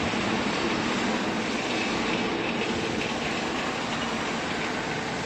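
Steady mechanical running noise of workshop machinery, an even rumble and hiss with no distinct strokes or breaks.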